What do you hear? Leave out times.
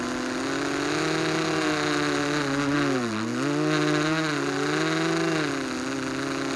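The brushless motors and propellers of a ZMR250 racing quadcopter, heard through its onboard keychain camera's microphone, whining with a pitch that swoops up and down continually as the throttle changes.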